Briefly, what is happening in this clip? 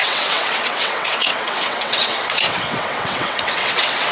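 Album contents (cards, paper inserts and packaging) being handled by hand: rustling, with scattered sharp taps and clicks.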